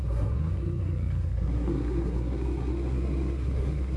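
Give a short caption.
Motorcycle engine pulling under acceleration while riding.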